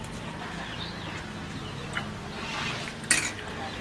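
Metal spoons clinking and scraping on plates during eating, with a sharp clink a little over three seconds in, the loudest sound, and a smaller one about two seconds in.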